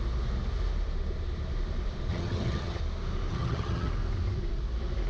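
Sport-fishing boat's engines running loud and steady, with the wash of churning wake water.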